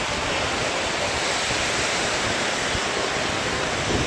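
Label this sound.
wind and surf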